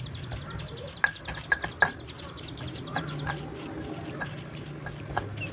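A stone pestle grinding and pressing grated coconut sambal around a stone mortar, a low rough rubbing broken by scattered sharp clicks of stone on stone. A rapid high ticking call runs in the background and stops about halfway through.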